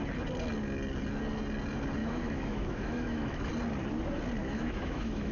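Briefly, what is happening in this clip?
Kawasaki 650SX two-stroke twin engine of a stand-up jet ski running under way, with water spray rushing along the hull.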